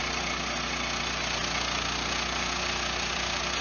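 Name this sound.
sawmill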